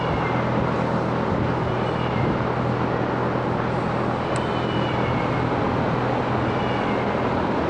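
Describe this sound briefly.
Large 50-inch box exhaust fan with a 1.1 kW single-phase four-pole motor, running as a steady rush of air over a low hum.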